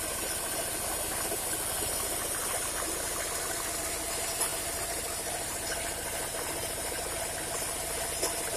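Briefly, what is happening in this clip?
Corn grinding mill driven by a small stationary engine, running steadily with a fast even low beat while it grinds corn into chicken feed.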